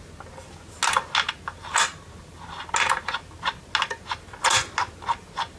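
Light metallic clicks and ticks from the blade wrench working the arbor bolt of a Bosch CS10 circular saw, the wrench hard to keep seated on the bolt. The clicks start scattered, then come several a second, with two louder clacks about one and a half and four and a half seconds in.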